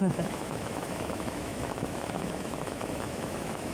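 Steady rain falling on floodwater and leaves, with a constant haze of small drop ticks. A single short, loud pitched sound, like a brief voice, comes about a quarter second in.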